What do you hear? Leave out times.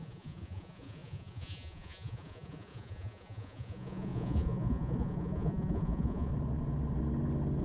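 Ford Mustang Mach 1 V8 exhaust through 3-inch Magnaflow Magnapack mufflers.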